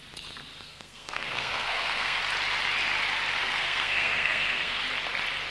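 Arena crowd applauding a won table tennis point, breaking out suddenly about one and a half seconds in and slowly fading, with a short rising-and-falling whistle near the middle. Before it, a few sharp clicks of the celluloid ball off bats and table at the end of the rally.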